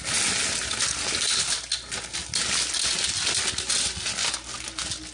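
Plastic bag of frozen cut okra crinkling irregularly as it is handled and tipped, pouring the frozen pieces into a plastic infuser tube.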